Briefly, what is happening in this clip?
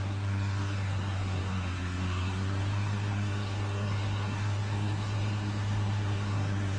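Caterpillar D3C LGP crawler dozer's diesel engine running steadily at working speed.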